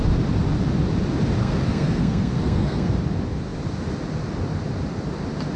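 Wind buffeting the microphone, with the wash of ocean surf behind it; the wind eases a little about three and a half seconds in.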